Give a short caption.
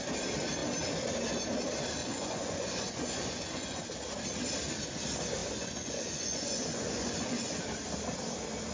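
Passenger train coaches rolling past at speed on a curved track: a steady rumble and clatter of wheels on rail, with several brief high-pitched wheel-flange squeals.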